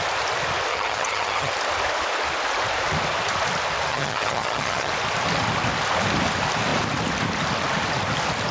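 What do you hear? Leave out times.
Shallow, rocky river riffle rushing steadily: an even hiss of moving water.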